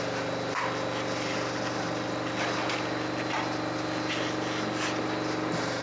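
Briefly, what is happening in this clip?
Steady hum and hiss from a glass lampworking bench, its torch burning and the ventilation running, with a few faint light clicks of glass or tools.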